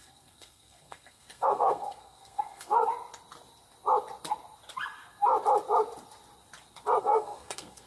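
A dog barking: about nine short barks in groups of one to three, spread over several seconds.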